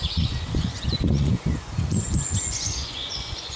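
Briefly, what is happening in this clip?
Songbirds chirping and twittering in quick repeated phrases, with several birds overlapping.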